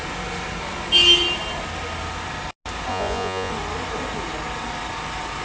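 Steady background noise with a short, loud, high-pitched toot about a second in. Faint voices follow in the second half.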